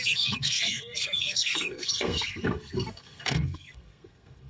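A crowd of small birds chirping busily, with knocks and clicks from a car door as someone climbs into the car. The door shuts with a heavy thump a little over three seconds in, and the sound turns quieter and muffled.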